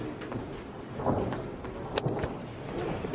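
Rain and stormy wind, a steady rushing noise with a low rumble, broken by a couple of sharp clicks about two seconds in.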